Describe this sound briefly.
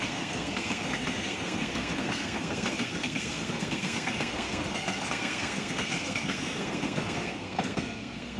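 An express train running through the station at high speed.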